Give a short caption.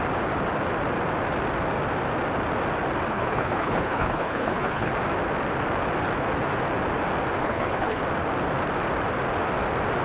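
Paramotor engine and propeller running steadily in flight, a loud, unbroken drone mixed with wind rush on the microphone.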